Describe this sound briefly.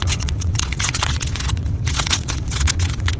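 A 2015 Score football card pack's foil wrapper being torn open and crinkled by hand: a dense, irregular run of crackles and rips.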